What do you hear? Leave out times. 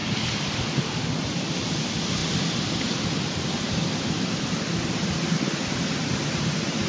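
Steady outdoor background hiss with a faint low hum underneath and no distinct events.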